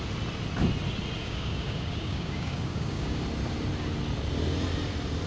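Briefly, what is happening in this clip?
Low, steady rumble of a motor vehicle running.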